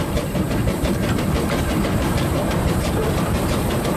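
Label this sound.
steam locomotive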